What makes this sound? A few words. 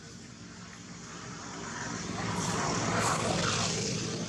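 engine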